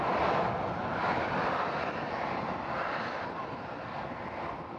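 Boeing 787-9 airliner's jet engines heard from afar as a steady rushing noise, fading steadily as the aircraft slows on its landing rollout.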